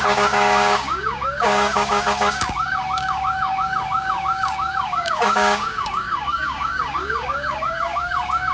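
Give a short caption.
Emergency-vehicle sirens sounding together.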